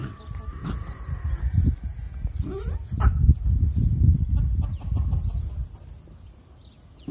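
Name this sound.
rooster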